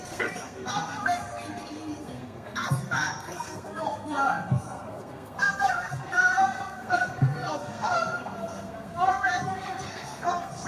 Parliament Square, London, UK - March Against Racism
England, United Kingdom